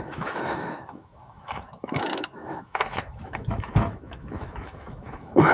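Hands working a new vacuum pump belt onto the engine pulleys of a GMC Sierra V8: three short bursts of scraping and rubbing with a few clicks, about two to three seconds apart.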